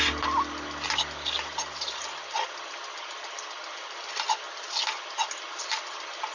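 Kitchen knife cutting bell peppers on a mango-wood cutting board: short, sharp knocks of the blade striking the board at an uneven pace, more of them in the second half.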